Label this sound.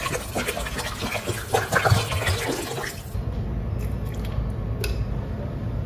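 water pouring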